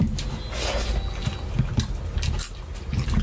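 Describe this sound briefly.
Close-miked eating sounds: wet chewing and lip-smacking from two people eating rice with rajma curry by hand, in quick irregular bursts.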